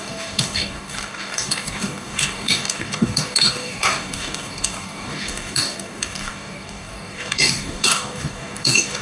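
Metal forks clinking and scraping against a plate and plastic bowls while eating, in scattered irregular clicks, with three louder clinks near the end.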